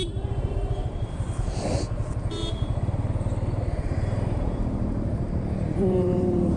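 Yamaha motorcycle riding through city traffic with a steady low engine and road rumble, while vehicle horns honk: a short beep at the start, a brief high beep about two and a half seconds in, and a louder honk of under a second about five and a half seconds in.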